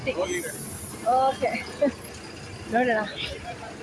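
Short snatches of people talking over the steady rumble of buses idling at a busy bus stand. A brief high hiss comes about half a second in.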